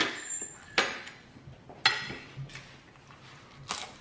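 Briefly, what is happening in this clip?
A metal fork clinking and scraping against a dinner plate while eating.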